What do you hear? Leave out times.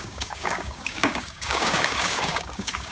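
Muddy water pouring and splashing from a plastic bucket being emptied while bailing out a shallow ditch. Two long pours.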